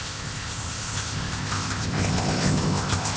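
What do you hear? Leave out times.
A motor engine running steadily, as of a motorbike.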